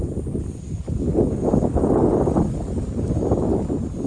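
Thunder rumbling low and continuously, swelling a little after a second in and easing off toward the end.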